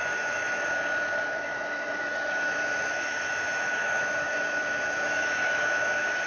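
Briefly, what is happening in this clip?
Handheld craft heat tool blowing hot air steadily, a rushing hiss with a thin high whine. It is drying wet Distress ink and water spatters on kraft cardstock.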